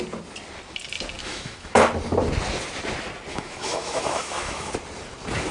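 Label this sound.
aerosol spray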